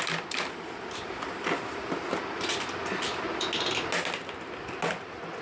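Small plastic toy pieces clicking and knocking as a child handles them and packs them into a plastic basket and a zippered pouch: a few separate sharp knocks, the loudest just after the start, a little past four seconds and at about five seconds, over a steady hiss.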